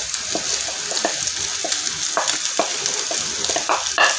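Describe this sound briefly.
Wooden spatula scraping and tapping as cooked rice is pushed out of a serving dish into a small frying pan, over a faint steady sizzle of hot oil.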